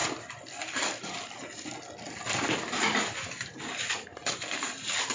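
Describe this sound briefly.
Paper and plastic wrapping rustling and crinkling in irregular bursts as gift items are unwrapped by hand.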